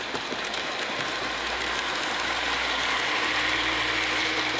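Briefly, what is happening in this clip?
Model railway trains running on the layout track.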